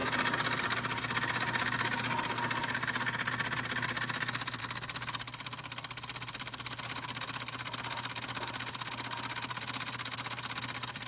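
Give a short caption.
Electric motor driving a 1959 Meadows Mill 8-inch stone gristmill, running steadily with a constant hum while the millstones grind shelled corn fed in from the shoe.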